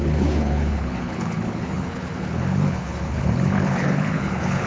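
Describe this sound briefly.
Off-road 4x4's engine running as it drives through muddy floodwater, growing louder as it approaches.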